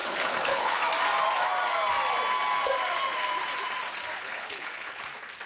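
Studio audience applauding, with a few voices cheering over it, fading away near the end.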